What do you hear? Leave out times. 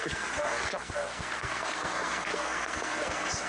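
Footsteps of a person walking on grass with a dog trotting at heel.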